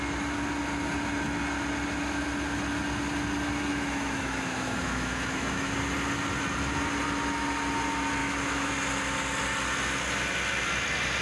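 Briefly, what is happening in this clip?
Heavy diesel engines of a dump truck and a Sumitomo SH210 excavator running.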